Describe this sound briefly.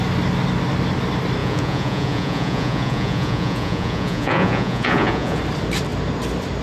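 Steady low engine hum of a river ferry carrying vehicles, broken by three sharp knocks.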